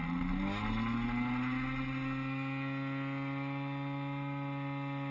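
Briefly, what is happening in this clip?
Onboard sound of an RC DHC-2 Beaver floatplane's DLE-30 single-cylinder two-stroke gas engine running at a steady throttle, with a low rumble from the floats on the water.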